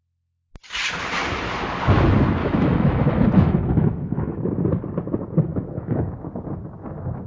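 A sudden loud crash about half a second in, fading over a few seconds into a long low rumble with crackling.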